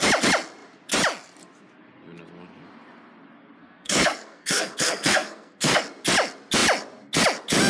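Hand-held power drill run in short trigger bursts, drilling the heads off old eighth-inch plain aluminum rivets in an aircraft aileron's balance weight. There are three quick bursts at the start, one more a second later, then a rapid string of about eight near the end, the last one longer. The pitch drops within each burst.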